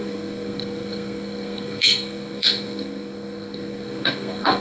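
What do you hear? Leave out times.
Novelty lighters being handled and set down on a table: about a dozen sharp clicks and taps, scattered and sometimes in quick pairs, over a steady electrical hum.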